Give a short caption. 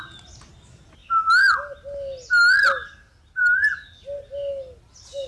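Birds calling.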